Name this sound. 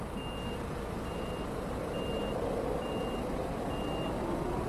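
reversing alarm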